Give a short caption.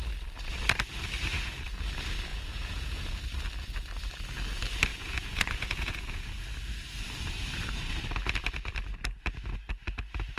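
Snowboard sliding fast down a groomed slope, its base and edges scraping and crackling over packed snow, under heavy wind noise rumbling on a board-mounted camera's microphone.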